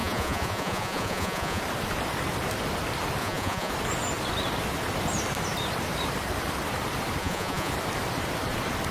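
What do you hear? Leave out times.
Steady rushing of running water, an even hiss with no rhythm, with a few faint high chirps scattered through it.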